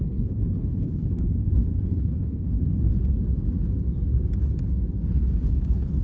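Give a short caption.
Steady low rumble inside the cabin of an Airbus A321 taxiing on the ground, with a few faint ticks.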